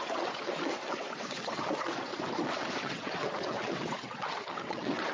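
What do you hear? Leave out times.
Water splashing and churning as a hooked roosterfish thrashes at the surface beside the boat, with wind buffeting the microphone.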